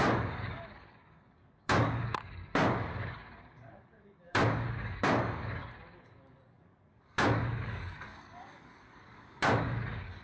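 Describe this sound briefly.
Semi-automatic pistol firing at an indoor range.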